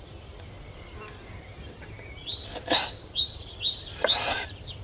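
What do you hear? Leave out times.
Large kitchen knife slicing through raw lamb kidney and striking a wooden cutting board: three sharp knocks of the blade on the board.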